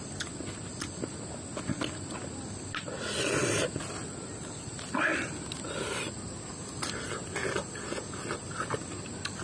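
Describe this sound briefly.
A steady high-pitched insect drone, with scattered sharp clicks and a couple of brief rustles.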